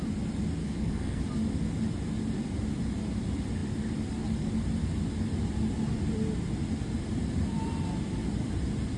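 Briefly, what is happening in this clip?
Airliner cabin noise before takeoff: a steady low rumble from the engines and air system.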